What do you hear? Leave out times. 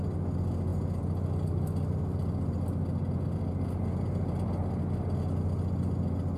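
The interior of a moving Class 221 Super Voyager diesel-electric train. The steady low drone of its underfloor diesel engine runs under the rumble of the wheels on the track.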